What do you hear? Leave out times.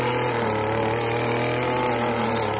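Stihl FS 38 two-stroke line trimmer running at high speed, cutting through thick stinging nettles with square-profile line.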